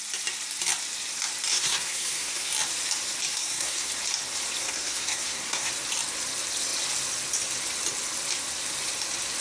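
Chopped onion and garlic sizzling in olive oil in a stainless steel frying pan, with a metal spoon stirring and clicking against the pan among the crackles. The sizzle suddenly gets quieter near the end.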